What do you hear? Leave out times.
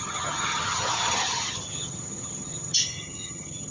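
Crickets trilling steadily at a high pitch over a low steady hum.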